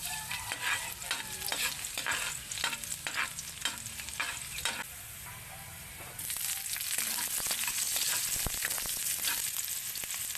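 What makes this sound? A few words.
frying food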